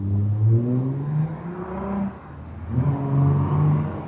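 A road vehicle's engine accelerating close by: its note climbs in pitch for about two seconds, drops at a gear change, then climbs again.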